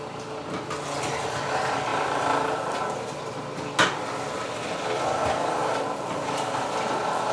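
Kempo hand-crank juicer being turned slowly, grinding and crushing carrots with a steady rasping mechanical noise. Two sharp clicks, one right at the start and one about four seconds in.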